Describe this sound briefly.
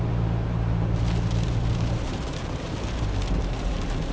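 Inside a car driving on a rain-wet highway: a steady low engine and road hum under a constant hiss of rain and tyre spray.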